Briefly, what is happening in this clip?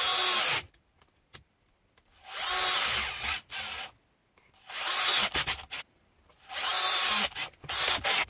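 Parkside cordless drill-driver driving screws into metal hinges on wooden boards, running in short start-stop bursts with pauses between.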